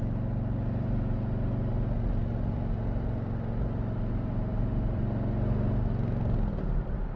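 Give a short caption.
Stock 2020 Harley-Davidson Low Rider S, its Milwaukee-Eight 114 V-twin running at a steady cruise through the stock exhaust.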